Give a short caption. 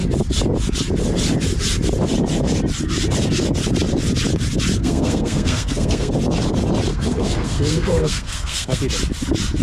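An elephant's hide being scrubbed during its bath: a steady run of rapid, rough rubbing strokes.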